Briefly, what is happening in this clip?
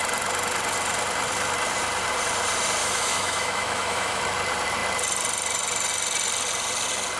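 A wood lathe running with a steady machine hum while a hand-held chisel cuts the spinning wood. The rough cutting hiss comes and goes as the tool bites and eases off.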